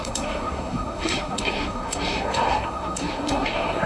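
Computer mouse clicking: about eight short, sharp clicks at uneven intervals, two of them close together near the start, over a faint steady background hum.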